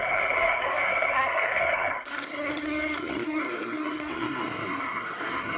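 Braeker L25 RC hydraulic wheel loader running: a steady mechanical whine from its drive and hydraulics, changing to a slightly higher pitch about two seconds in, with scattered clicks of stones. The pitch dips briefly near the end as the bucket pushes into rock.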